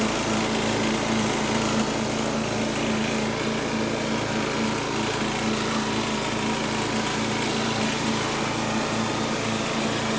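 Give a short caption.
Riding lawn mower engine running at a steady speed while mowing, a constant drone that holds one pitch.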